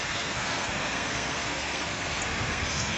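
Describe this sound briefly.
Riverside ambience: a steady, even rush of outdoor noise with small birds chirping faintly and often, in short high calls.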